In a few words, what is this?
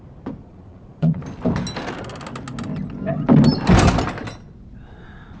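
door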